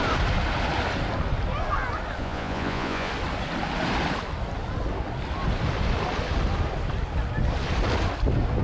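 Small waves washing up on a sandy beach, the surf swelling and easing, with wind buffeting the microphone as a low rumble.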